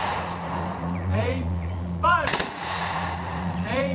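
Rifle volley from a seven-man firing party: one sharp crack of rifles fired together, with a ringing echo, about two and a half seconds in. It is the middle volley of a three-volley salute for a veteran's funeral. A voice shouts commands just before it and again near the end.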